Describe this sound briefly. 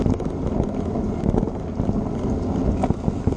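Mountain bike rolling fast along a dirt singletrack: a steady rumble and rattle from the tyres and frame over the trail, with wind buffeting the ride camera's microphone.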